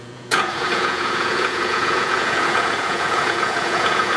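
Spot drill in a Bridgeport milling machine cutting a chamfer into a metal part as the quill is fed down against its depth stop. The cut starts suddenly about two-thirds of half a second in and runs steadily.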